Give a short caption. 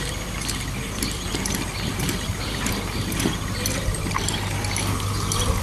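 Horse loping on soft arena dirt under a rider, its hoofbeats soft and scattered, with a couple of sharper clicks and a faint steady low hum.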